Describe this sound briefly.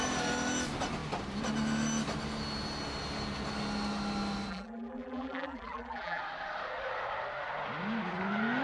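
Nissan VR38DETT twin-turbo 3.8-litre V6 in a Nissan 200SX S13 drift car, heard from inside the cabin, revving up and down again and again as the car is driven through drifts.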